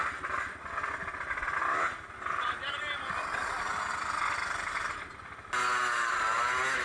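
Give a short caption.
A pack of small Kymco 50cc scooter engines running and revving together at a race start, a dense high buzz with many pitches rising and falling at once.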